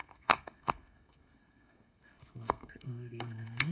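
A few sharp plastic clicks and taps as stamping supplies are picked up and handled on the craft desk, the loudest two in the first second. In the second half a person hums a long, steady 'mmm' while working.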